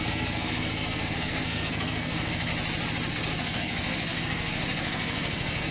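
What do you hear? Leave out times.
Sawmill band saw running steadily as its blade rips lengthwise through a pine log, a continuous machine drone with cutting noise.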